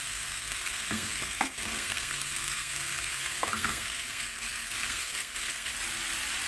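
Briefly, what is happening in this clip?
Sliced potatoes, onion, bell peppers and tomatoes sizzling steadily in a frying pan.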